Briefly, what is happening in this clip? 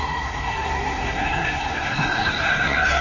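Fire siren wailing.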